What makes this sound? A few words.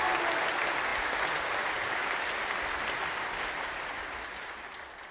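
applause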